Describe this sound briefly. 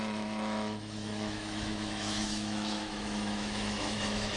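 A semi-truck's diesel engine under full load pulling a weighted sled.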